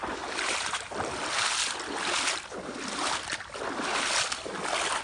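Legs in chest waders wading through flood water, a splash and slosh with each stride, about once a second.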